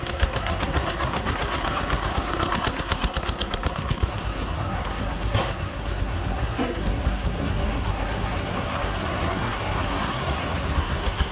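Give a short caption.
Single-cylinder diesel engine of a công nông farm truck running with a rapid, even chugging.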